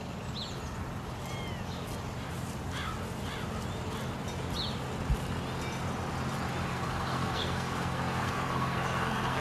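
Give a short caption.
Ambient outdoor soundscape: birds calling with short chirps over a steady low hum.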